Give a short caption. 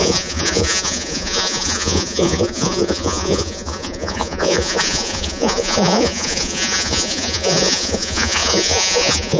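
French bulldog chewing and gnawing on a cooked octopus tentacle, with irregular wet bites and mouth smacks. A steady low hum runs underneath.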